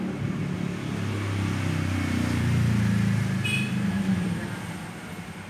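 A motor vehicle's engine passing by, its low hum growing louder to a peak about three seconds in and then fading away.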